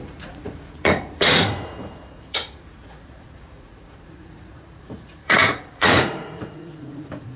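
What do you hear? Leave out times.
Small hammer tapping on the rocker arm assembly of a Harley-Davidson panhead cylinder head: sharp metallic taps in irregular clusters.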